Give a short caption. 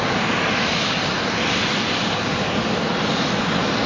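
Aircraft turbine engines running steadily: an even rush of noise with a thin, high whine above it.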